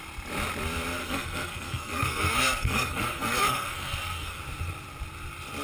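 Dirt bike engine revving, its pitch rising and falling several times as the throttle is worked, over a steady rush of wind and knocks from rough ground.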